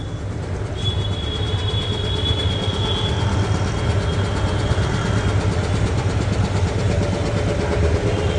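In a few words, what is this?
traffic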